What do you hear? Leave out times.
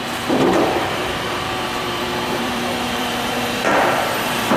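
Steady machine-shop hum with a few faint steady tones, broken by four sharp knocks.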